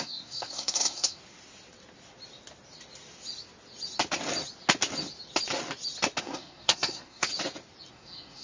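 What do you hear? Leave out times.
Hands pressing and adding gritty potting soil around a plant stem in a pot.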